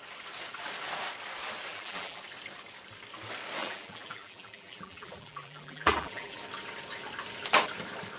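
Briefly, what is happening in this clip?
Water running from a kitchen tap into a sink while dishes are washed, with a scatter of sharp clinks and knocks of glassware and crockery.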